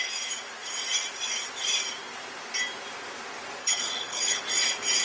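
Metal scraping and rubbing against metal in a series of short, irregular strokes with a thin metallic ring, from a hand plane being handled and worked.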